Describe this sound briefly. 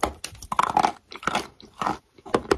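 Close-miked chewing of chalk: a steady run of wet, pasty chews with sharp crunchy clicks.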